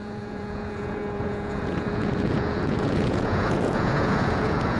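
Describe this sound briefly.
Wind rushing over the onboard camera of a Multiplex Easy Star RC plane.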